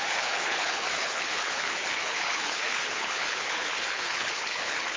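Theatre audience applauding steadily, a dense sustained clapping.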